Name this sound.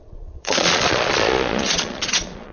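shotgun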